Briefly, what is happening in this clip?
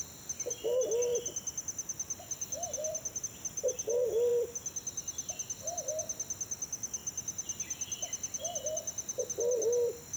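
Forest pigeons cooing.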